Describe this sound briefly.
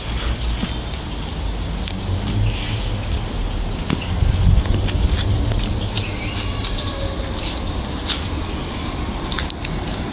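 Outdoor ambience: a steady low rumble and hiss.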